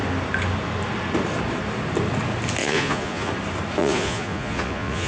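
A taped cardboard shipping box being opened by hand: tape pulled loose and the cardboard flaps worked open. There is a sharp rip about two and a half seconds in, the loudest sound, and a smaller one about a second later, with light handling clicks between.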